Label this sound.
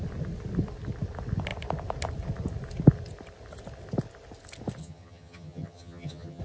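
clicks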